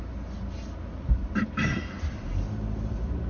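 Low, steady rumble of engine and road noise heard inside the cabin of a 2017 Toyota Corolla moving slowly. A short thump comes about one and a half seconds in, followed by a few brief sounds and a faint click near the end.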